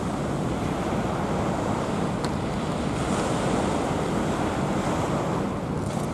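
Steady rushing noise of wind on the microphone mixed with surf washing on the beach, with a single short tap near the end.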